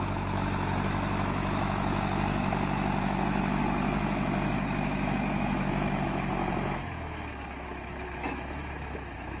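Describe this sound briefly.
Zetor 7745 tractor's four-cylinder diesel engine pulling a plough under load, running steadily.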